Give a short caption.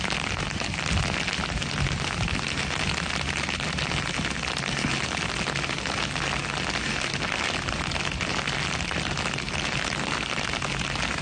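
Steady rain falling, a dense patter of small drop ticks with a few sharper single drops among them. A low steady rumble runs underneath.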